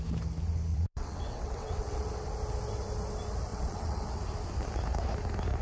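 Steady chorus of crickets and other insects over a low rumble; the sound drops out completely for an instant about a second in.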